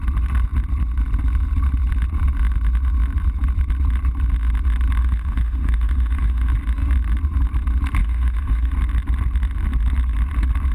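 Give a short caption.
Steady low rumble of wind buffeting the microphone together with tyre noise on gravel, from a camera riding on a moving mountain bike.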